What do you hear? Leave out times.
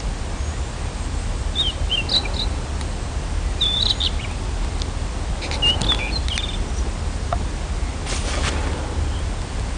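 Rufous bush robin singing.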